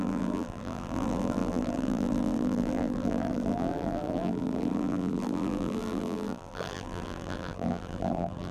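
Motocross bike engine under way on a dirt track, revving up and down with the throttle, its pitch rising and falling. It backs off briefly about half a second in and again around six and a half seconds in.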